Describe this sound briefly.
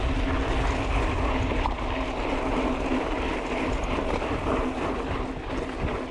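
Wind buffeting the microphone as a mountain bike is ridden along asphalt, with the hum of its tyres on the tarmac rising slightly in pitch.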